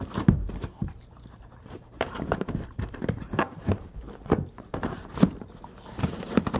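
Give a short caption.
A pit bull scratching and pawing at a cardboard mailing box, tearing at it. There are irregular claw scrapes, knocks and rips on the cardboard.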